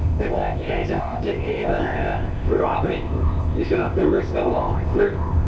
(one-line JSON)
{"title": "Silverstone Circuit, Towcester, UK - british motorcycle grand prix 2022 ... moto grand prix ... ...", "date": "2022-08-06 14:10:00", "description": "british motorcycle grand prix 2022 ... moto grand prix qualifying one ... outside of copse ... dpa 4060s clipped to bag to zoom h5 ...", "latitude": "52.08", "longitude": "-1.01", "altitude": "158", "timezone": "Europe/London"}